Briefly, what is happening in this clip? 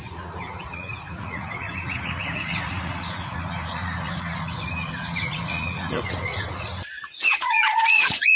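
Insects chirring steadily over a low rumble.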